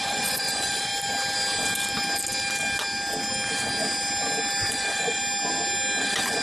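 Greasy cast-iron pulleys and a bushing handled by gloved hands: a few light metal clicks and knocks, the sharpest about three seconds in, over a steady faint hum of high tones.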